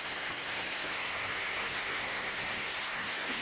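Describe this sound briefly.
Shallow rocky stream flowing steadily over stones.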